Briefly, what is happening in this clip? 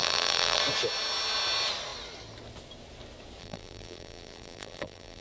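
Corded electric drill running steadily while drilling at the bow light's mounting base.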